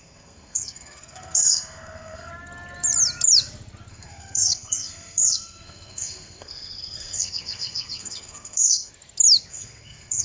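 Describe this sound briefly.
Female white-eye (pleci) calling in breeding condition.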